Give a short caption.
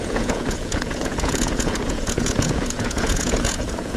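Trek Fuel EX 7 mountain bike ridden down a rocky trail: a steady rushing noise with constant rattling and knocking as the bike runs over rough ground.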